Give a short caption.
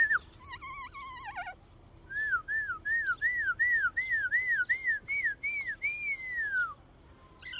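Parrot whistling and calling.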